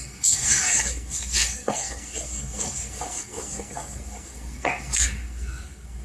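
Wooden spoon stirring and scraping pancake batter (Bisquick mix, eggs and milk) in a plastic mixing bowl: soft, repeated rubbing strokes with a few sharp knocks of the spoon against the bowl.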